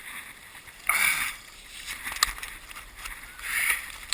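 Water splashing and dripping as a landing net holding a halibut is lifted out of the water onto a kayak, in two short bursts, with a couple of sharp knocks.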